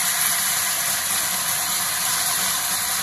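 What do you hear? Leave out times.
Chicken fajita strips and sliced peppers sizzling in hot cast iron skillets.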